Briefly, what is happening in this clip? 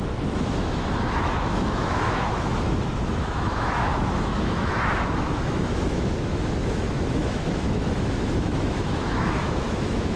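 Steady road and wind noise of a car driving at speed, with wind rushing over the car-mounted microphone.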